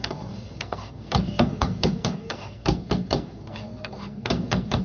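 Metal spatulas chopping chicken on a steel flat-top griddle: quick, irregular clanks of the blades striking the griddle, about three or four a second.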